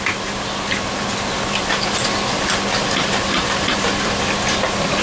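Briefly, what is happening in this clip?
Scattered small clicks, taps and metallic rattles as hands and a screwdriver work the metal chassis and circuit board of a Nordmende Transita transistor radio out of its case.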